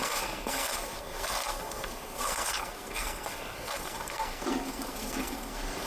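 Dry wood shavings and curls rustling and crinkling as a hand takes them from a plate and packs them into a small titanium wood stove, in a string of short scratchy rustles, with a light knock about four and a half seconds in.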